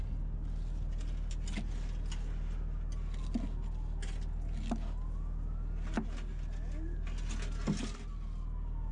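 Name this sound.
knife chopping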